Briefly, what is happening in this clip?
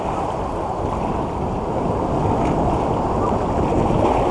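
Small waves washing and splashing against jetty rocks.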